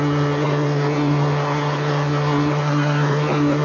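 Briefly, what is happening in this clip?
Straight-piped Detroit Diesel 8V71, a two-stroke V8 diesel in an MCI coach, running hard at highway speed inside a tunnel, heard from the driver's seat.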